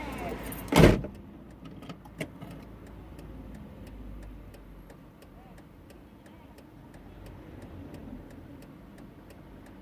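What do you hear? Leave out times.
Steady low rumble of street traffic and a car engine, heard from inside a stopped car, with a faint even ticking.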